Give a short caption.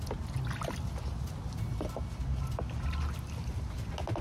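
Ducks.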